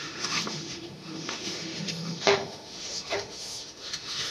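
Sheets of thin green craft paper being handled on a tabletop: faint rustling as a folded pair is separated and pressed flat, with a sharper tap about two seconds in.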